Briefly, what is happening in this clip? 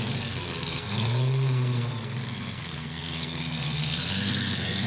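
Lamborghini Gallardo's V10 engine running with repeated short blips of the throttle that rise and fall.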